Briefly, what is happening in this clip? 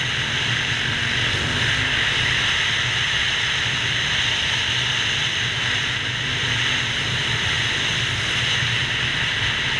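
Yamaha WR450F dirt bike's single-cylinder four-stroke engine running under way across sand, mixed with steady wind rush on the helmet-mounted microphone.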